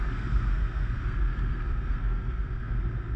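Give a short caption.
Jaguar XKR driving on a winding road, heard from its bonnet: steady rumble of wind, tyres and engine.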